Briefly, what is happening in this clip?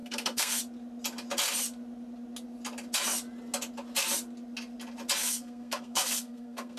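Cordless drill running steadily at one pitch against the sheet-metal panel of a furnace heat exchanger.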